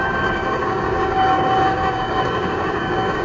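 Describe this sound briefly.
Reese Towpower 2000 lb electric winch running under load with a steady whine as it pulls a barbecue smoker trailer up a ramp.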